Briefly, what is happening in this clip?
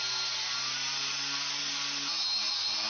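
Electric angle grinder with an abrasive disc grinding rust off a steel plate. The motor runs steadily under load over a harsh grinding hiss, and its pitch sags briefly a few times as the disc is pressed harder into the metal.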